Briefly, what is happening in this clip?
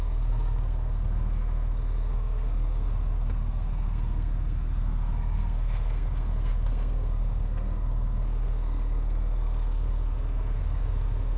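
Freightliner semi's Cummins ISM diesel engine running steadily, heard from inside the cab.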